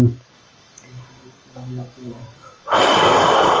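A man's voice trails off on a word, followed by faint low murmuring, then a loud breath blown out into a close microphone lasting about a second near the end.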